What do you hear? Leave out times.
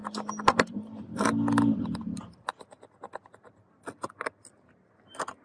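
Small, irregular metallic clicks and ticks of a precision screwdriver turning and backing screws out of a phone's metal frame.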